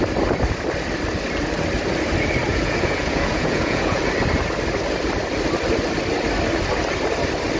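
Steady drone of running vehicle engines, mixed with an even hiss like wind on the microphone, holding level without any sharp events.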